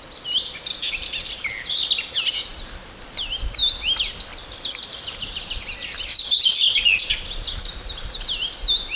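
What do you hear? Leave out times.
Several wild birds chirping and singing, with many quick, overlapping chirps and sweeping notes.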